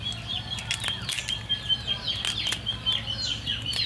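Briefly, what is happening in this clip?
Birds chirping over and over in short, quick calls.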